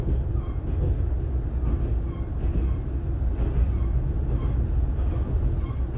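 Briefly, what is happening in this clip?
KiHa 40 diesel railcar running at speed, heard from inside the car: a steady low drone of the diesel engine and wheels rumbling on the rails, with a light regular clicking from the track.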